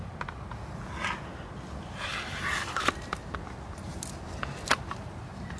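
Machete sheath being handled: a molded sheath and its strap rustle and scrape against the blade and gloves, with scattered sharp clicks, the loudest about two and a half and four and a half seconds in, over a low steady rumble.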